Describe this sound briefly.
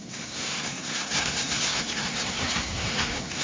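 Chicken noodle soup being poured into a large glass bowl.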